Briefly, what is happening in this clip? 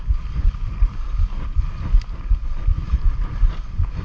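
Mountain bike ridden along a dirt trail: wind buffeting on the microphone and a low rumble over the ground, with a steady mid-pitched hum and a few sharp clicks.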